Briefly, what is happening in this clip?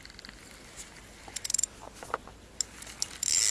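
Spinning reel on a carp rod being wound in while a hooked silver carp is played in to the bank.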